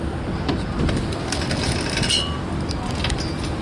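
Steady low rumble of wind on the microphone over a boat's engine while the boat is under way, with a few light clicks and rattles around the middle.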